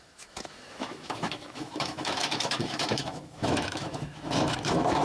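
Gear being rummaged in a truck camper's outside storage compartment: irregular rustles, clicks and knocks, louder in the last couple of seconds.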